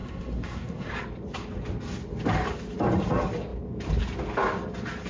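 Packaged food being handled and set onto the shelves of an open freezer: a few light knocks and rustles, the loudest just before the end.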